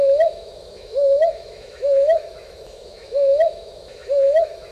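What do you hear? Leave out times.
Brown hawk-owl (brown boobook) calling.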